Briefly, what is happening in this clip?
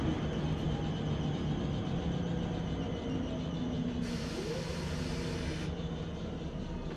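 A Scania L94UB single-decker bus running, heard from inside the passenger saloon: a steady engine and drivetrain note with road noise.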